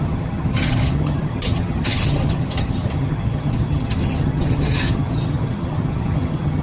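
Chopped vegetables being scattered by hand onto bread slices on a foil-lined baking tray: scattered light clicks and crinkles of the aluminium foil, busiest between about one and five seconds in, with one more near the end, over a low steady hum.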